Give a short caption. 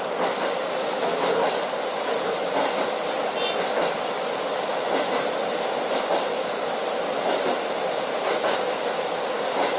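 JNR KiHa 40 diesel railcar running at steady speed, heard from inside the passenger cabin.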